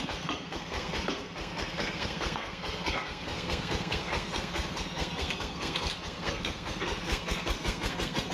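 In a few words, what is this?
sawmill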